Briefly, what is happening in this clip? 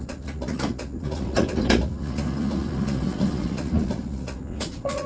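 Tram running slowly over a rail junction: a low rumble with repeated sharp clicks and knocks as the wheels cross the switch and crossing rails.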